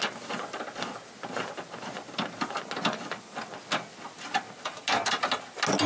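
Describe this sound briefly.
Screwdriver turning Torx screws out of a desktop computer's metal hard-drive cage: a run of irregular small clicks and metallic ticks, with a few louder knocks and handling noises.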